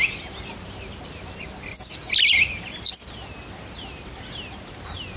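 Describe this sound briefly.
Sparrows chirping: short, sharp chirps that sweep downward in pitch, singly or in quick clusters.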